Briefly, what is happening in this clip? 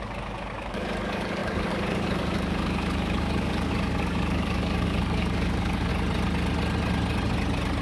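Scania R truck's diesel engine idling steadily.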